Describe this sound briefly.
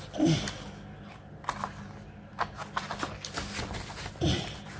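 Paper pages of a cross-stitch pattern booklet being turned and handled: intermittent soft rustles and light taps, with a faint steady low hum underneath.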